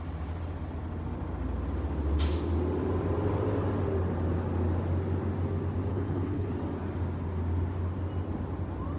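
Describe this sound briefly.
Wind buffeting the microphone in a steady low rumble, mixed with passing road traffic.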